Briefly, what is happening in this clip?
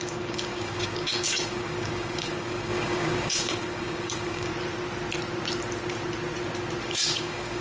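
Someone eating chicken off the bone: scattered wet mouth clicks and smacks with occasional fork-on-plate clinks.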